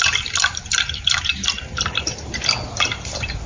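Liquid filtering through a paper filter in a glass funnel and dripping from the funnel stem into a glass beaker below: faint, quick, irregular drips, several a second.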